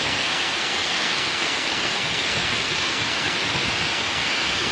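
Waterfall with several streams pouring down a rock face into a pool, a steady rushing of water.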